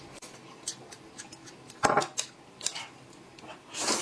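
Eating at a table: people slurping noodles, with light clicks of chopsticks against bowls and plates. There is a sudden louder sound about two seconds in, and a longer, louder slurp near the end.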